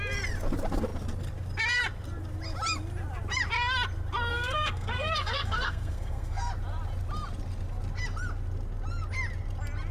Fisksätra marina - Le oiseaux du ponton
Stockholms län, Svealand, Sverige, 5 May, ~17:00